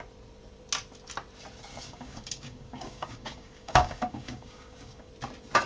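Scattered clicks and knocks of large 3D-printed plastic droid leg parts being handled and set against the bench and each other, with the loudest knock about four seconds in.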